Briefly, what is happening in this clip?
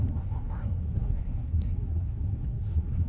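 Steady low drone of a moving coach bus heard from inside the passenger cabin, with quiet scattered chatter of passengers over it.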